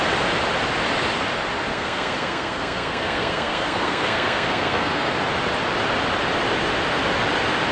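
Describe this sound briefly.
Ocean surf.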